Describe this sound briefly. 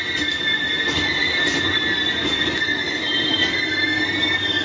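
A moving passenger train's steel wheels squealing against the rails in a steady high two-toned screech over the running rumble, with scattered sharp clicks from the track.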